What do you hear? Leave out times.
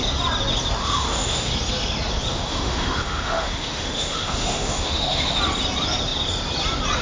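Outdoor woodland ambience.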